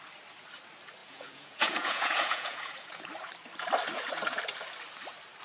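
Macaques splashing in a pool: a sudden loud splash about one and a half seconds in, and a second bout of splashing about three and a half seconds in, as a monkey goes into the water.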